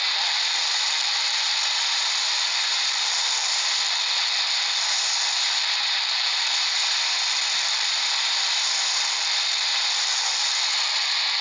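Degen DE1106 shortwave receiver's speaker giving a steady noise on 5990 kHz AM in the 49 m band: FM broadcast stations breaking through and swamping shortwave reception.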